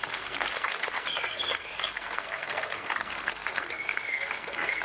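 A crowd applauding, with many hands clapping steadily and a few voices calling out over the clapping.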